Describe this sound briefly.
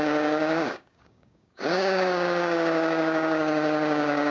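Chicago Electric 18-volt cordless 1/2" hammer drill running under load, drilling into masonry with a small masonry bit.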